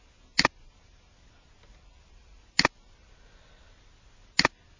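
Three sharp computer mouse clicks about two seconds apart, each a quick press followed at once by a softer release.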